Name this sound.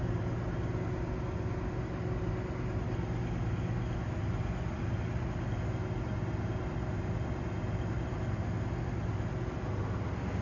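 truck engine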